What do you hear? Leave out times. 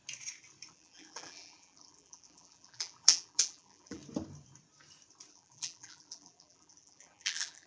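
Eggs cracked into a pan of simmering curry gravy: short sharp cracks of the eggshells.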